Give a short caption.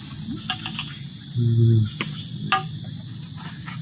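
Steady high-pitched trilling of an insect chorus, continuous throughout.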